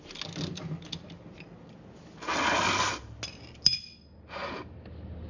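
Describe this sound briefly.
Scattered metal clicks and taps of a ratchet and wrench working the drain plug out of a front differential.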